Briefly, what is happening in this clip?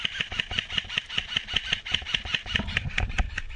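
A small motor running with a rapid, even rattle and a whine on top.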